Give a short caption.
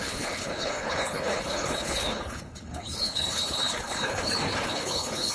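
Shantui DH17C2 tracked bulldozer working, its diesel engine running under load while the steel tracks squeal and clank. The noise stays loud and steady, easing briefly a few times.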